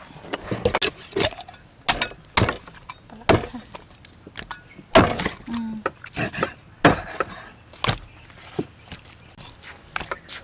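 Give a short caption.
Meat cleaver chopping a raw whole chicken on a round wooden chopping block: sharp chops at an uneven pace.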